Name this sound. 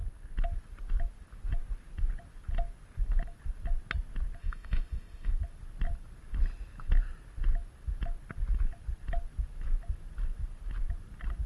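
footsteps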